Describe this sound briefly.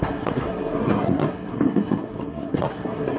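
Fireworks going off across a city.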